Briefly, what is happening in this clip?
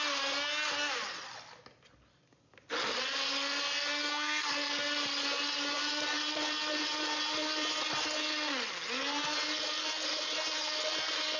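Hand-held immersion (stick) blender running in a plastic beaker, puréeing cooked cauliflower with cream and herbs into a creamy sauce.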